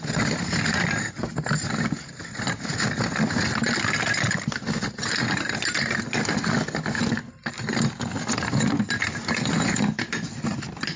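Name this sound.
clay cups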